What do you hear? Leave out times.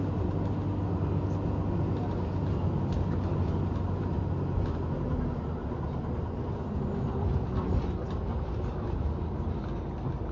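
Inside a moving double-decker bus.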